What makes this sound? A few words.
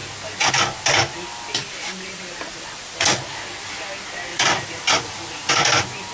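fruit machine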